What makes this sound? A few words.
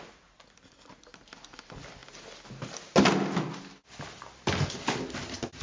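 cardboard box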